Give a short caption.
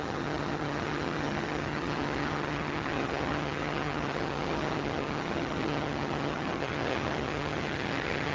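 Loud steady rush of air over the microphone of a camera riding on a giant-scale RC airplane in flight.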